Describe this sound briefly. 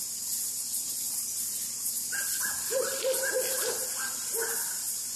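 Night animals calling at dusk in the countryside: a steady high-pitched chorus throughout.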